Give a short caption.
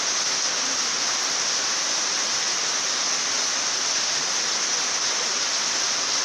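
Rain falling steadily: an even, unbroken hiss with no single drops or changes standing out.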